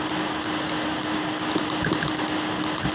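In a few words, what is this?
computer keyboard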